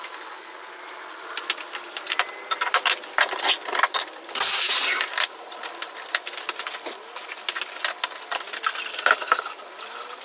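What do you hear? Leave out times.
Fast-forwarded workshop sounds: many quick clicks and clatters of wood and tools, with four short loud bursts. The first burst comes as a mitre saw blade cuts through a wooden board.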